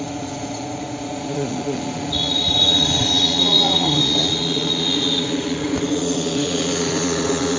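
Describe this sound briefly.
Multirotor crop-spraying drone's rotors humming steadily as it hovers.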